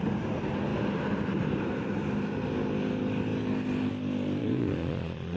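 Highway traffic passing close by, with a coach's engine and tyres going past. A steady engine drone comes in about two and a half seconds in.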